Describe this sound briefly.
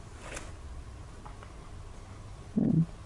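Buttermilk pouring faintly from a plastic pouch into a bowl of semolina.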